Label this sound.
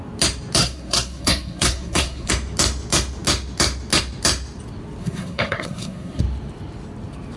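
hammer and chisel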